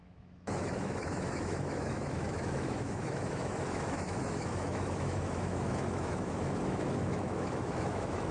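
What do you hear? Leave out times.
CH-53E Super Stallion heavy helicopter turning on the ground at close range.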